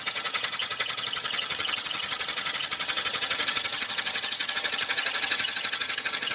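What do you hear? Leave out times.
Early flat-base Mamod SE1 toy steam engine running fast under steam: its oscillating brass cylinder gives off a rapid, even chuffing that runs together into a steady mechanical rattle.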